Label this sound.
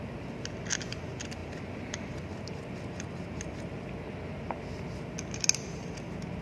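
pump cover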